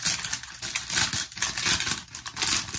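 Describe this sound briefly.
Plastic packaging bag crinkling irregularly as it is handled and pulled open by hand, with several louder crackles.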